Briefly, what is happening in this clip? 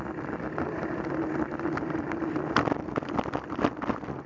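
Road bike riding on a tarmac lane, heard through a camera mounted on the bike: a steady rumble of tyre and road vibration with wind on the microphone, and frequent small knocks and rattles from the mount over bumps.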